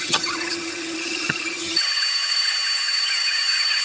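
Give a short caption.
Power drill running against a ceiling as a hole is cut to reach a bee nest.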